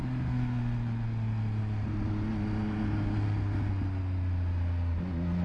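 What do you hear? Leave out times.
Triumph Speed Triple RS three-cylinder engine through a Scorpion titanium exhaust, heard from the bike while riding. The engine note climbs, holds a steady pitch.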